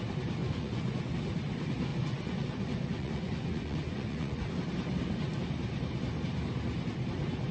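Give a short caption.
Steady running noise of a train hauled by steam tank locomotive 78 468, a Prussian T 18, rumbling across a viaduct.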